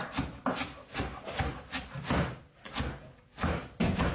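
Kitchen knife chopping shredded iceberg lettuce on a wooden chopping board: about eight uneven knocks of the blade through the leaves onto the board, with a pause of about a second past the middle.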